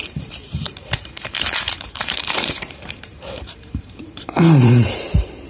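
Foil wrapper of a hockey trading-card pack crinkling and rustling in a run of quick crackles as it is handled and the cards are slid out. A brief falling hum from a person's voice comes about four seconds in.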